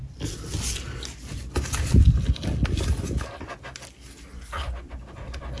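Handling noise at the sewing machine's open hook area: irregular soft scrapes and knocks, with one loud low knock about two seconds in.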